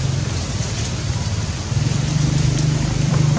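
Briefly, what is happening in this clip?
A steady low engine drone, with a few faint clicks over it.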